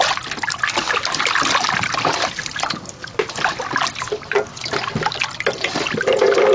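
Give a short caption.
Button mushrooms being washed by hand in water in a stainless steel bowl and plastic colander: water sloshing and splashing, broken by many sharp clatters and knocks.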